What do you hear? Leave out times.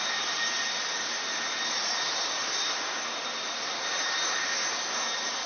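Canadair CRJ-200's rear-mounted General Electric CF34 turbofans running at taxi power: a high whine over a steady rushing hiss.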